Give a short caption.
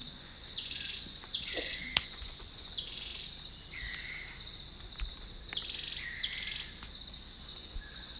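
Birds calling over a steady high-pitched insect drone.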